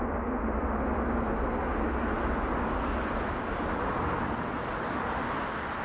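Jet airliner engines running, heard across the airfield as a steady, even noise with a low rumble.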